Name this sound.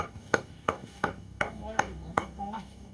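block tapping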